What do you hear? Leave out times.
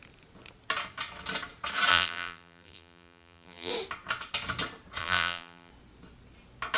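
Screws clinking and scraping as they are slid along the slotted metal channels of a truck running board, in several short irregular bursts of metallic rattling with quieter gaps between.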